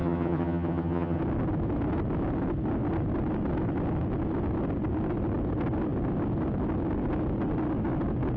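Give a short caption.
Motor scooter engine pulling away from a stop.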